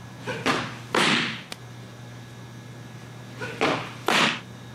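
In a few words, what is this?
softball catch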